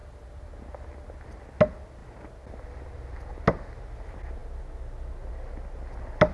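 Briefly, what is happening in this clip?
Cold Steel Perfect Balance Thrower, a long steel throwing knife, striking frozen wooden log targets.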